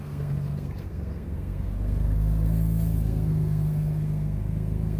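Pickup truck engine running with a steady low hum that grows louder about two seconds in.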